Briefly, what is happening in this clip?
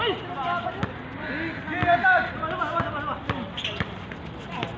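Basketball bouncing on a hard court, heard as scattered sharp knocks, with players' voices calling out and shouting during play.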